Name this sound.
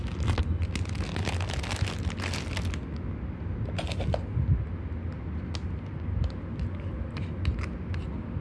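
plastic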